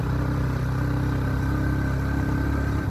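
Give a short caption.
A vehicle engine running steadily while travelling.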